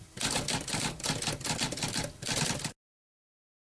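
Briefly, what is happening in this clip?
Typewriter typing.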